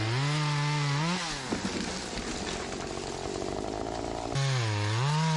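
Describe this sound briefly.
Beta 200RR two-stroke single-cylinder dirt bike engine under throttle, its pitch rising and falling repeatedly.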